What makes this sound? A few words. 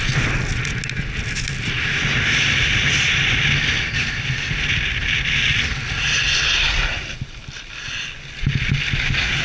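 skis on snow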